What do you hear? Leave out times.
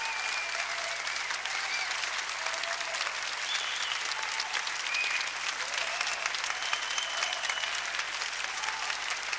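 Sustained encore applause from a concert hall audience, steady clapping with scattered shouts and cheers, calling the band back after the show's end.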